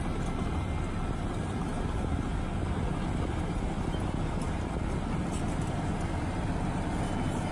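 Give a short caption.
LiuGong 6122E single-drum road roller's diesel engine running steadily as the machine drives over the soil, a continuous low-heavy rumble.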